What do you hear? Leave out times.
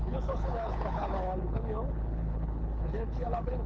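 Steady low drone of a vehicle's engine, heard from inside the cab while driving. Over it a voice sings a long, wavering tune with no clear words.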